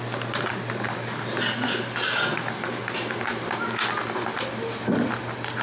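Small plastic toys being handled by hand on a bedsheet: scattered light clicks, taps and rustles as a toy car and animal figures are moved about, with a firmer knock near the end. A faint steady hum runs underneath.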